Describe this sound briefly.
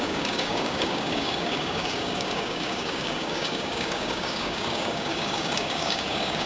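OO gauge model steam locomotives, a Class O4 and a WD 2-8-0, running with trains of coal wagons. Their motors whir steadily with a faint high whine, and the wheels click lightly over rail joints and pointwork.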